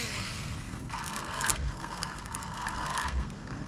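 Lew's baitcasting reel being cranked, its gears whirring for about a second and a half as line is wound in.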